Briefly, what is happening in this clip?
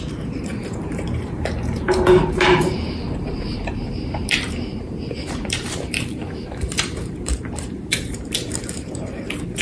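Close-miked chewing and biting of buffalo boneless wings and seasoned fries: wet mouth smacks and short clicks come at irregular moments.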